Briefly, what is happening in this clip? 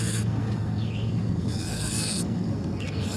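Knife blade stroked across an oiled Arkansas whetstone.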